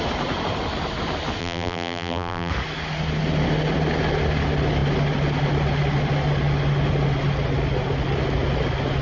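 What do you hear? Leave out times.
An engine running steadily with a low hum.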